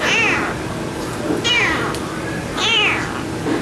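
Cat meowing: three short, high-pitched meows about a second apart, each rising then falling in pitch.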